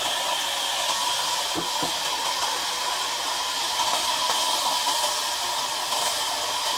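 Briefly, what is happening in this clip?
Large log band saw running steadily while sawing timber: a continuous whine over hissing noise.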